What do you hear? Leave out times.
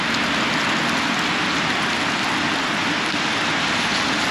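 Steady outdoor rushing noise.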